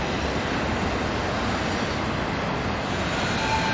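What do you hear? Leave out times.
Double-stack intermodal container cars of two freight trains rolling past on adjacent tracks: a steady rumble of steel wheels on rail.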